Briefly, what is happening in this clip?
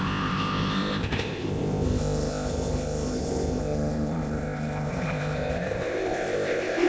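Cars in a roll race accelerating hard, heard from inside one of them. The engine pitch climbs through each gear and breaks at several shifts, with a red Ford Mustang GT's V8 running alongside.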